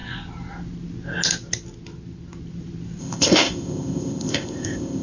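A lock pick working the pin tumblers of a padlock during single-pin picking: soft scraping with a few faint ticks and two sharper clicks about two seconds apart.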